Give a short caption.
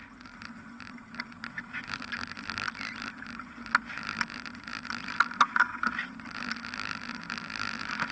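A bicycle in motion, heard through a camera mounted on the bike beside the front tyre: a steady rushing noise of riding, broken often by short, sharp knocks and rattles as the bike goes over bumps on road, grass and path.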